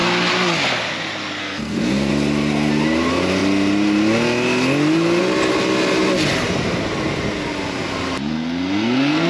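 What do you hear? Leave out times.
Can-Am Maverick X3 XRS Turbo RR side-by-side's turbocharged three-cylinder engine driven hard in several runs.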